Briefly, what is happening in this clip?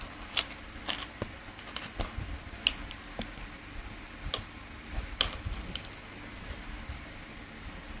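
Crinkly packaging being handled by hand.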